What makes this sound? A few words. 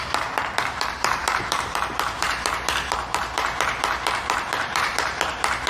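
clapping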